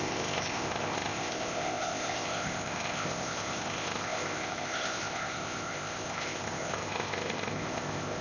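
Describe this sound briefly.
Steady mixed engine noise of a slow vehicle procession: fire engines, motorcycles and a semi truck with a flatbed trailer rolling past close by.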